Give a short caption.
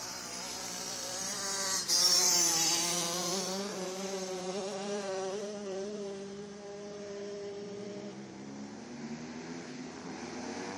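Several dirt-bike engines racing around a dirt flat track, revving up and down through the gears and corners.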